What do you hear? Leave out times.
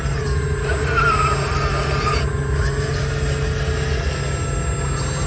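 Hydraulic pump and motors of a radio-controlled CAT 320 scale excavator running with a steady hum and whine, the pitch shifting as the boom lifts and the long arm swings out.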